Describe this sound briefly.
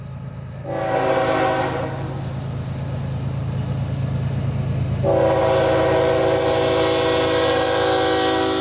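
CSX freight locomotive's air horn, a chord of several tones, sounding a long blast, a short one and another long one for a grade crossing. Underneath, the rumble and rail clatter of a double-stack container train rolling past grow louder.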